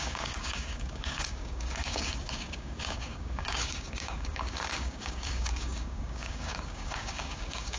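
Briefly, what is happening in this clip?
A paper french-fries bag being folded and creased by hand: continuous crinkling and rustling of the paper, with frequent small crackles and snaps as folds are pressed down.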